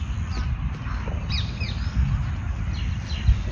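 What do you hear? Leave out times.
Small birds chirping outdoors: many short, high calls that slide downward, scattered throughout, over a steady low rumble.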